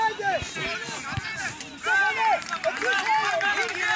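Several voices shouting and calling out at once across a football pitch, overlapping shouts with rising and falling pitch.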